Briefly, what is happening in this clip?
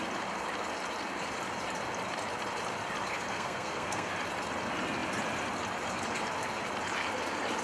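A steady, even hiss like running water, with a few faint ticks.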